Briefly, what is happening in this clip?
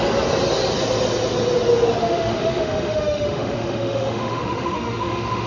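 R143 subway train's electric traction motors whining with falling pitch as it slows into the station, over the rumble of wheels on the rails.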